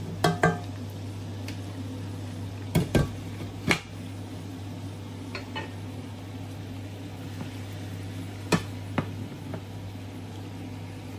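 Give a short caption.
A wooden spoon stirring beef in a metal cooking pot.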